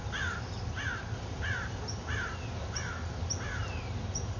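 A bird calling over and over, about two short falling calls a second, stopping about three seconds in, with another bird's short high chirps in between. A low steady rumble lies underneath.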